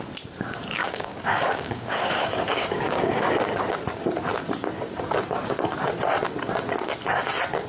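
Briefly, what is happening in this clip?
Close-miked biting into the hard chocolate shell of a nut-studded ice cream bar.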